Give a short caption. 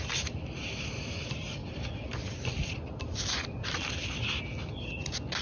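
Pages of a paperback book being leafed through by hand: papery rustles and several short flicks as pages turn, over a steady low rumble.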